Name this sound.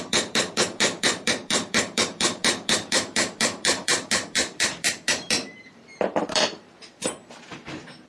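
hammer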